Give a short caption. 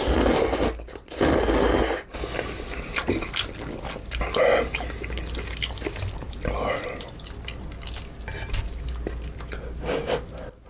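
Close-miked eating of a bulgogi hot pot with glass noodles: wet slurping and chewing.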